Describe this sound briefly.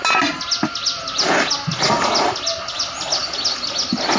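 Metal cooking pots and lids knocking and clinking as they are handled and packed into a woven bamboo basket, a handful of separate clanks, over steady high chirping in the background.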